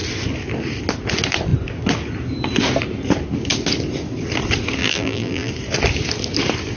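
Irregular rustling and crackling of leaves and twigs as undergrowth is brushed or stepped through, with sharp snaps scattered unevenly, the loudest a little after the middle.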